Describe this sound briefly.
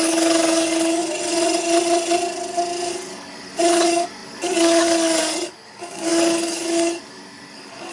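A Simon Hope mini hollower cutting inside a spinning horse chestnut hollow form on a wood lathe. It makes a scraping hiss with a steady humming tone, in many short passes and one longer pass, and drops back between passes.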